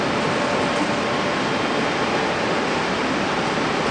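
Steady rush of ventilation and air-handling noise in the ATLAS detector cavern: an even hiss with a faint steady hum in it.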